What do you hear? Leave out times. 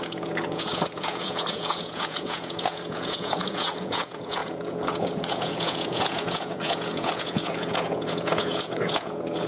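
American Bully dog eating raw chicken hearts and pasta from a wide pan: fast, continuous chewing, smacking and lapping, with many quick clicks of teeth and food against the pan. A steady low hum runs underneath.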